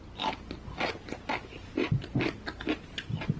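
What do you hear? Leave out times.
Crisp crunching as firm, unripe baby mango slices are bitten and chewed close up.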